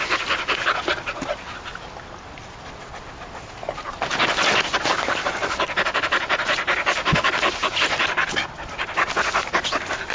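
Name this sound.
dog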